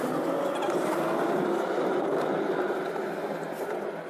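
Street traffic and road noise heard from a moving car, swelling to its loudest about one and a half seconds in as vehicles pass close by. Near the end the sound cuts abruptly to the quieter, low hum of the car's cabin.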